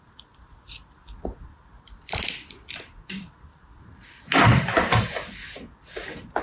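Small clicks and scrapes of a snap-off utility knife handling and slicing kinetic sand, with a sharp click about two seconds in and a longer rasping scrape around four and a half seconds in.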